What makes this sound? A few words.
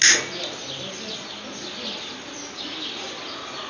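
lighter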